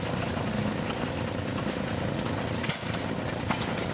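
Several small antique engines running together, a fast, steady chugging with a few sharp clicks.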